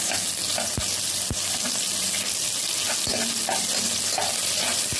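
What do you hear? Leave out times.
Onions and garlic sizzling in hot oil in a pot: a steady frying hiss, with scattered clicks and scrapes of a slotted metal spatula stirring against the pot.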